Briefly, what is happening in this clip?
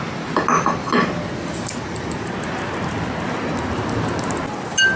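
Clinks and knocks of a stainless mesh sieve and small ceramic bowls against a glass mixing bowl as flour and matcha powder are tipped in and sifted.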